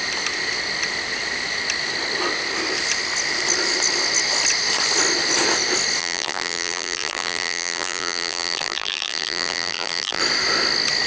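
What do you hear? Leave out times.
Night chorus of frogs and insects: a steady, continuous trilling that does not let up.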